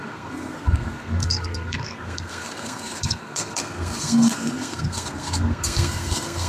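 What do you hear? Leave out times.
Spice paste frying in hot oil in a metal kadai, with a metal spatula scraping and clicking against the pan as salt and turmeric are stirred in to sauté the masala.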